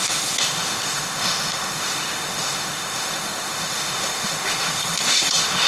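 Steady low outdoor hum with a few sharp clicks: one about half a second in and a quick cluster near the end.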